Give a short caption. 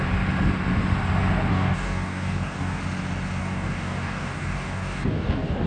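Steady low drone of a passenger ferry's engine under way, mixed with water and wind noise.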